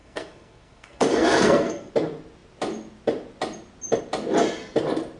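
Starter cranking the Craftsman LT1000 riding mower's engine over slowly, in uneven strokes about three a second, without it catching. The cranking is super weak, which the owner puts down to the valves, a worn camshaft or the compression release.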